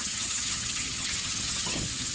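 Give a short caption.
Sweet potato strips stir-frying in oil in a wok: a steady sizzle while a metal spatula stirs and scrapes them.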